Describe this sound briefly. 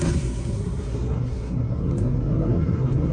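MAN Lion's City A40 GL articulated city bus under way, heard from inside the passenger cabin: steady low rumble of its engine and driveline with road noise and a few short knocks and rattles.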